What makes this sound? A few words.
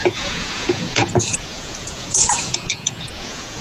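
clicks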